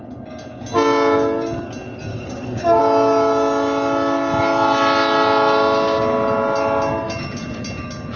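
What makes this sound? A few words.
train horn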